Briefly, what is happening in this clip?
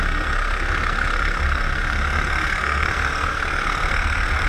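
Go-kart engine running hard at racing speed, heard from on board the kart with low wind rumble on the microphone.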